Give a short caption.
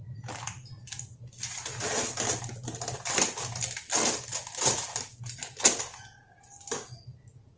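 Plastic instant-noodle packet crinkling and rustling in a run of short, irregular crackles as the dried noodle block is taken out and set in a pan, over a low steady hum.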